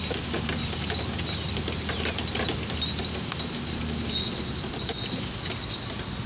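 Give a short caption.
Early-1900s John Deere farm wagon rattling and clattering, with harness chains clinking, as a pair of camels pulls it along.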